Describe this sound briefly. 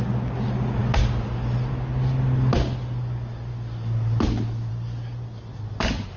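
Axe chopping firewood.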